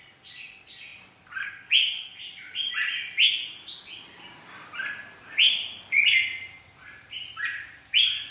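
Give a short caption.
Caged red-whiskered bulbul singing.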